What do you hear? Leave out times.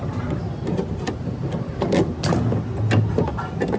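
Hand tools clicking and knocking on metal as the rear clutch and wheel assembly of a Scooty Pep scooter is worked on.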